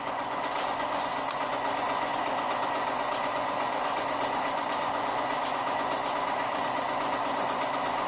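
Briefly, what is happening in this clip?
Electric domestic sewing machine running steadily at speed, sewing a straight-stitch line of quilting through the quilt layers, with a fast, even beat of stitches.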